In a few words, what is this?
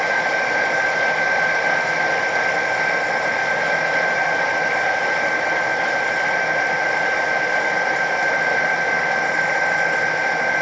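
lathe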